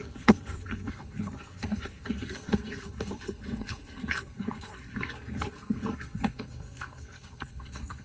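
Foal eating hard feed from a tub: faint, steady chewing, about two chews a second.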